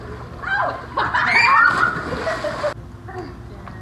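Splashing in a swimming pool with girls' high-pitched shouts. About a second in comes the loudest part, a burst of splashing and excited shrieks, which cuts off abruptly just before three seconds in.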